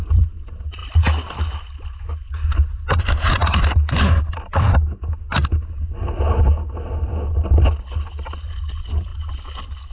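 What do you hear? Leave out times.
Water splashing and sloshing around a camera held half-submerged at the surface while someone swims through shallow water, with many irregular splashes over a constant low rumble of water buffeting the microphone.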